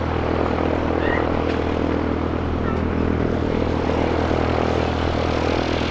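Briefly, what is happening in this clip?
Boeing 787-9's jet engines running at idle as the airliner taxis: a steady, even hum with low tones that holds without change.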